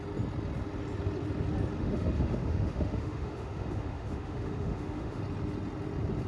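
Caterpillar D6N crawler dozer's diesel engine running steadily as the dozer crawls across bare dirt on its tracks.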